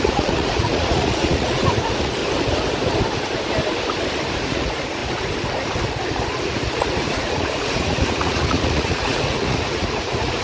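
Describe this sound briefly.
Sea waves washing onto a sandy beach in a steady wash of surf, with wind buffeting the microphone in low rumbles.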